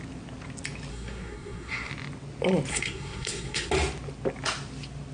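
A person drinking from a plastic water bottle to chase a mouthful of straight apple cider vinegar: quiet swallowing and clicks from handling the bottle, a short groan about two and a half seconds in, and a louder knock near four seconds.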